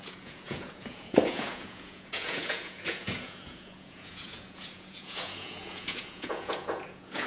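Unpacking noises as the foam and cardboard packaging of a boxed car head unit is handled: rustling and scattered knocks and bumps. The sharpest knock comes about one and a half seconds in.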